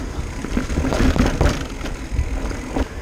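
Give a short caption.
Electric mountain bike riding over rough, rocky singletrack: a steady rumble of tyres on dirt and rock with frequent irregular clatters and knocks from the bike.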